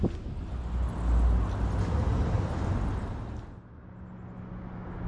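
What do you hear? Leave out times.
Downtown street traffic: cars and other vehicles running and passing, with a steady low engine hum.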